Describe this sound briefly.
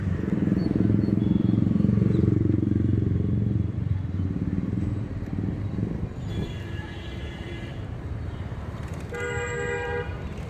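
City road traffic heard on the move.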